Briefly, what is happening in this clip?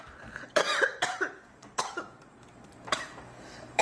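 A person coughing in a string of short, sharp coughs after swallowing food the wrong way, which they put down to probably swallowing a nut.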